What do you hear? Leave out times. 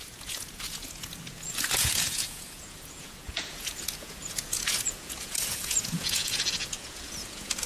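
Red deer stag browsing rose hips off a wild rose bush.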